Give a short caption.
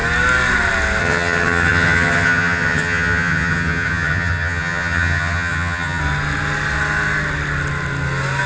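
Arctic Cat ZR 500 snowmobile's two-stroke engine running at speed, its pitch rising and falling repeatedly as the throttle is opened and eased off, over a steady hiss.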